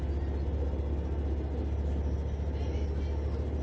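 Syntus LINT diesel railcar under way, heard from inside the driver's cab: a steady low engine drone with rail rolling noise.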